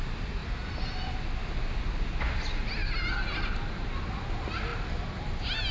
Sitting in the park, Traffic Sound
Please turn up the volume
Binaural recordings, Zoom H4n+ Soundman OKM II